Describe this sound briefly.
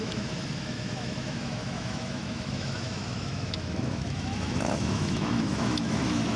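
A group of cruiser-style motorcycles riding slowly past, engines running with revs rising and falling now and then.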